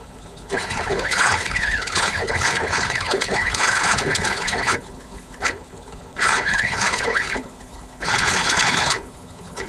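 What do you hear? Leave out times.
Homemade CNC machine's stepper motors, salvaged from 5-inch floppy drives and run at 30 V at their top speed, buzzing and whining as they turn the threaded-rod lead screws to trace letters.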